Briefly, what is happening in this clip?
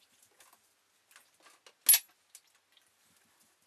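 Scattered faint clicks and rustles.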